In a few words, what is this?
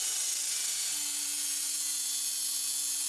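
angle grinder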